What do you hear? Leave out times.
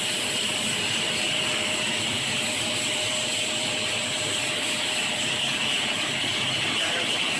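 Core-filled snack food extruder and its production line running: a steady machine drone with a constant high whine.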